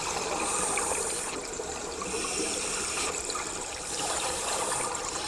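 Scuba breathing underwater: bubbling and rushing from a diver's regulator, swelling in about three surges.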